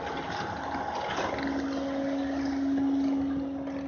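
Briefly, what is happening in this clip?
Bobcat T650 compact track loader's diesel engine running while it works.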